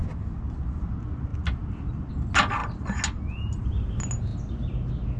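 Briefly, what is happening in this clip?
Keys jangling and scattered sharp metallic clicks and clinks as a locking hitch pin is unlocked and drawn out of a trailer-hitch receiver and the hitch is handled, over a low steady rumble.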